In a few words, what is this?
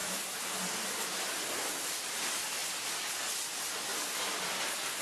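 hose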